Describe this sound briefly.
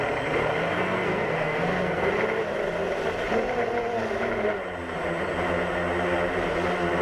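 DJI Phantom quadcopter's four motors and propellers buzzing close to the on-board camera.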